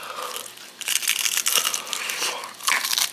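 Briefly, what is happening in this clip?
Crispy crust of a Jollibee Chickenjoy fried chicken piece crunching and tearing as it is bitten into.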